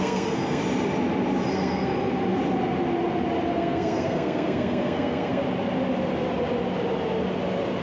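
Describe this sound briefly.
Madrid Metro train pulling into an underground station.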